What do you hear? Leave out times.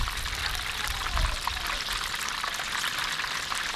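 Battered flower shrimp deep-frying in a large pan of hot oil: a dense, steady crackling sizzle.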